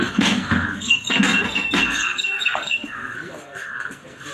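Crows cawing: several loud, harsh caws in the first two seconds, with fainter calls after.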